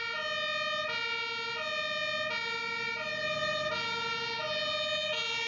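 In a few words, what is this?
siren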